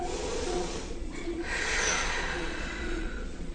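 A person breathing audibly during a yoga hold: one long breath beginning about one and a half seconds in, over a softer breath at the start.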